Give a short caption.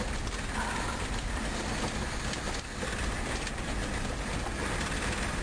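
Steady road and tyre rumble with engine noise inside a car's cabin, driving down a steep, rough mountain road.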